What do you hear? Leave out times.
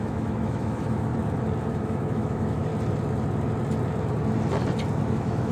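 Steady drone of a vehicle's engine and tyres on a wet road, heard from inside the cab while driving along the highway.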